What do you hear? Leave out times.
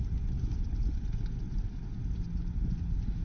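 Steady low rumble of a vehicle on the move, heard from on board, with no distinct events.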